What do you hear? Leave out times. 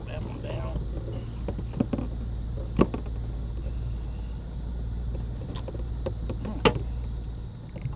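Boat motor running at a steady speed, a low, even drone.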